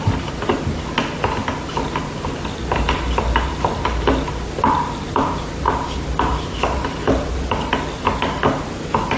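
A spoon stirring alginate molding mix in a plastic cup, knocking against the cup's sides in irregular clicks about two or three a second, each with a short ring.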